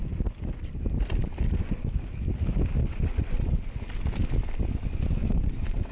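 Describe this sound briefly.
Wind buffeting the microphone of a GoPro on a fast mountain-bike descent, over the rumble of tyres on a dirt trail and many short knocks as the full-suspension bike rattles over bumps.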